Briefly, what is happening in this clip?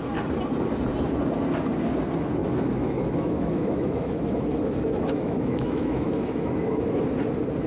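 Miniature railway train running, heard from its open passenger carriage: a steady rumble of the wheels on the track with light rail-joint clicks.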